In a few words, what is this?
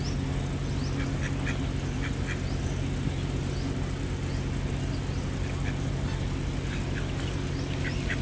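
duck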